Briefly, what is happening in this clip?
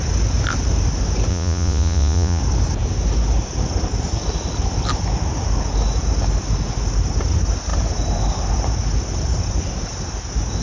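A raw Japanese knotweed shoot is handled and snapped among dry leaves.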